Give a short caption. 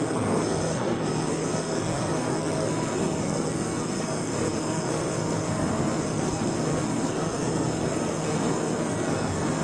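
Small propeller aircraft's engine droning steadily in flight, heard from on board, under a broad rushing noise of air.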